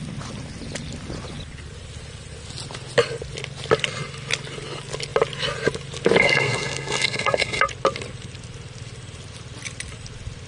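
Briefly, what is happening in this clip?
Wooden spoon scraping and knocking against a coconut-shell bowl and a clay pot as greens are pushed into a soup and stirred.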